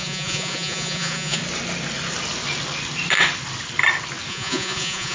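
Spiced chili sauce simmering in a frying pan with a faint steady sizzle while sauce is scraped in from a small glass bowl with a silicone spatula. About halfway through comes one sharp clink of kitchenware, followed by a few lighter taps.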